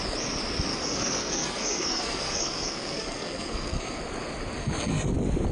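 Whitewater rushing and fizzing around a stand-up paddleboard as it rides through broken surf, with wind buffeting the microphone, heaviest at the start and again from about four and a half seconds in.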